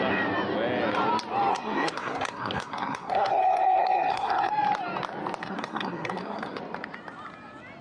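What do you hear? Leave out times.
An aircraft passing overhead.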